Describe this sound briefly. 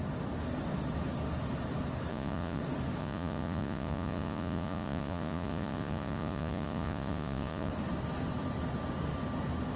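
Cabin noise of an Embraer ERJ-145 regional jet in its climb after takeoff: the constant drone of its Rolls-Royce AE 3007 turbofans and the airflow, with a steady high whine over it.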